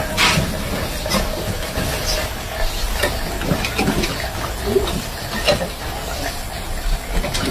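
Puppies scrabbling up a small wooden ladder and table, their paws knocking on the wood several times, the loudest knock about five and a half seconds in. A few short puppy whimpers come in around the middle and near the end.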